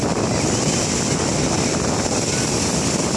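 Wind on the microphone over the steady wash of small waves breaking in shallow surf.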